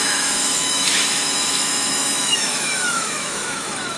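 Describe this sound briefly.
1 hp DC mini bike motor running on a small battery with its leads swapped for reverse, a steady whine.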